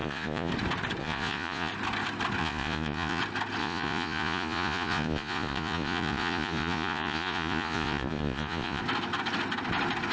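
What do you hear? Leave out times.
Turbocharged diesel engine of an MB-trac 1600 turbo tractor running steadily under load, mixed with the clatter of a Krone Turbo 5000 loader wagon's pickup gathering cut grass.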